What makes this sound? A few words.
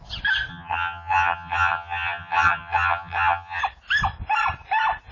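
animal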